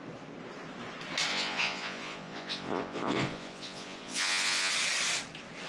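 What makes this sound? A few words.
hairspray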